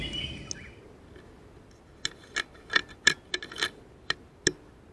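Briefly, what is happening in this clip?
Forest birds calling over and over.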